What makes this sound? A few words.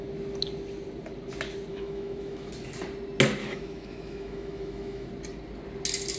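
power drill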